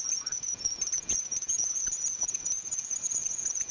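Voyager spacecraft's recording of Jupiter's bow shock, played back as sound: a steady, high, wavering hiss with scattered crackles and clicks, heard as whispering. It is the sound of the solar wind being deflected by Jupiter's magnetic field.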